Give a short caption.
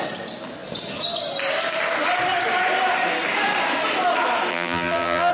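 A basketball bouncing on a gym court as it is dribbled, with many voices of people shouting and talking in a large gym.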